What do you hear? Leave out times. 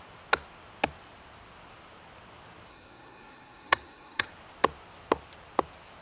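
Hatchet blows hewing a split wood blank held on a wooden chopping block.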